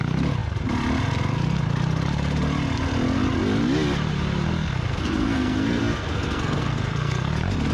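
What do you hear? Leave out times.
Enduro dirt bike engine being ridden hard, revving up and down again and again.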